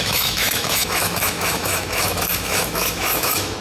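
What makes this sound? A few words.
sandpaper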